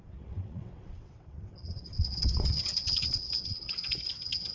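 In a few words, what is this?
fishing reel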